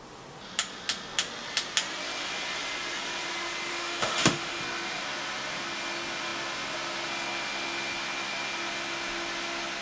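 Small handheld electric fan running with a steady whir and a faint whine. Five quick clicks come about half a second in, a louder click near the middle, and the whir cuts off just before the end.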